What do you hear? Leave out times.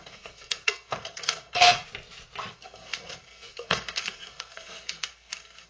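A spatula scraping and knocking inside a plastic food processor bowl, digging out soap powder packed at the bottom. It is a run of irregular scrapes and clicks.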